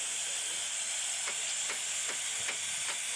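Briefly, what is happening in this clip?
Acetylene-fired soldering iron's burner hissing steadily while its hot copper tip is worked along a flat-lock copper seam, with a few light clicks.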